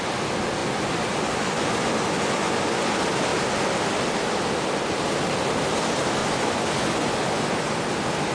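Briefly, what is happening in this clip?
Heavy hurricane-driven surf breaking: a steady roar of waves and foam that swells slightly a few times as sets come in.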